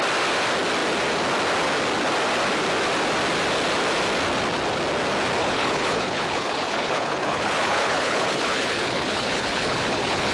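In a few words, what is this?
wind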